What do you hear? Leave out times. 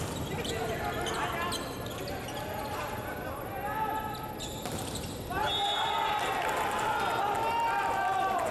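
Indoor volleyball rally: a few sharp ball hits and players calling out over a steady murmur of voices.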